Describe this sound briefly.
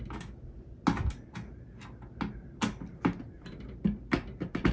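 Screwdriver turning the mounting screws of a desktop PC's CPU heatsink: irregular light clicks and ticks of metal on metal, a few sharper than the rest.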